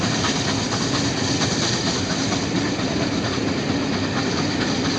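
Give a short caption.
Steam-hauled passenger train going by: a Bulleid light Pacific locomotive and its coaches, wheels clicking over the rail joints, with hissing steam. The sound is steady throughout.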